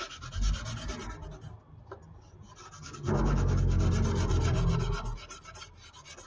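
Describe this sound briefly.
Sandpaper rubbed by hand over a foam model-airplane wing, smoothing dried spackle filler over a repair. It goes in runs of rapid back-and-forth strokes broken by several short pauses.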